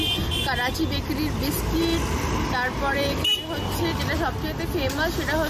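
A woman talking, over the steady low rumble of street traffic.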